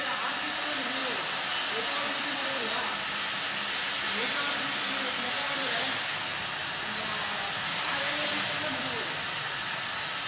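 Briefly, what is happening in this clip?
CNC drilling machine running with a steady hum as its drill bit cuts into a metal ring under coolant.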